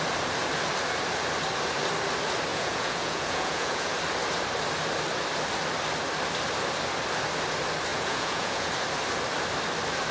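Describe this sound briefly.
A steady, even rushing noise with no breaks and no separate sounds standing out.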